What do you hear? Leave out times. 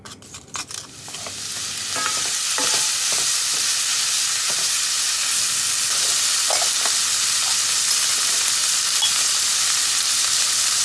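Bacon and corn kernels sizzling in sesame oil in a frying pan.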